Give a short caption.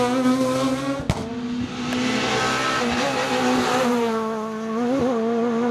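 Rally cars, among them a Peugeot 208, passing at full throttle one after another. Each engine revs up and falls sharply in pitch at gear changes and as the car goes by.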